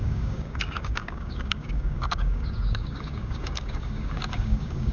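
Scattered light clicks and ticks, irregular and a few per second, of hands and a small metal Torx driver working at an e-bike's plastic battery mounting plate.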